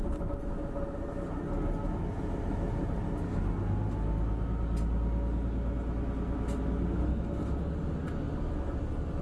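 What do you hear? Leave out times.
Cabin noise of a diesel railcar pulling away from a station: the engine runs under power with a steady low drone, along with wheels and track.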